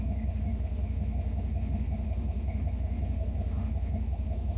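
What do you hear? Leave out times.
A car engine idling steadily with an even, low pulsing note.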